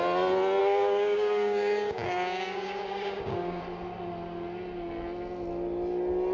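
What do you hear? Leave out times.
Racing superbike engines howling at high revs.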